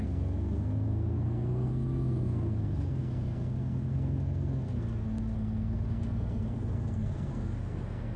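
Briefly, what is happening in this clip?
Alexander Dennis Enviro400 double-decker bus running, heard from inside the passenger saloon.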